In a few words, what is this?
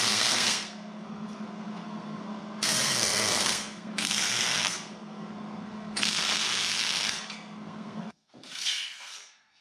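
welder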